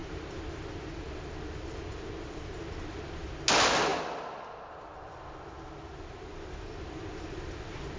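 A single semi-automatic pistol shot about halfway through, with a short echo off the walls of an indoor range, over a steady low rumble.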